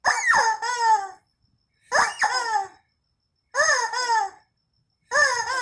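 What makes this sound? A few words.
rubber chicken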